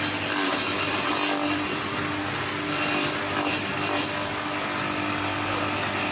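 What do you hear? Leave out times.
Electric grass chopper running with a steady motor hum.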